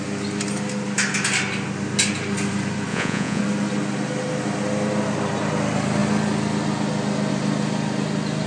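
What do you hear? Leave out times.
A steady mechanical hum of a running motor, made of several fixed pitches, with a few sharp knocks scattered through it.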